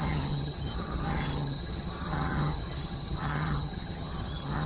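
Night pond ambience: insects keep up a steady high trill with regular chirps, and a frog calls five times in short low notes about a second apart.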